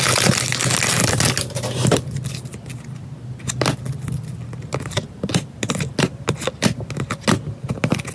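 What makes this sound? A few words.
trading cards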